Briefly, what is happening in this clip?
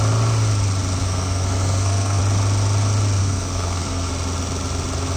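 Hyundai Santro Xing's four-cylinder petrol engine idling steadily.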